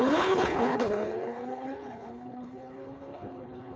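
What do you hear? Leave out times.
Naturally aspirated drag-racing motorcycle accelerating hard down the strip.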